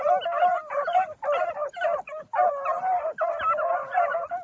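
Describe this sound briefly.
Pack of beagles baying together while running a rabbit: many voices overlapping almost without pause.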